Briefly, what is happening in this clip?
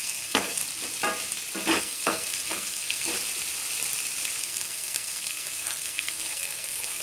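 Chopped onions sizzling in hot oil with cumin seeds in an aluminium kadai.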